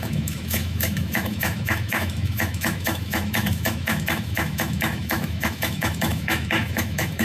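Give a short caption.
Steel cleaver chopping green onions on a wooden cutting board.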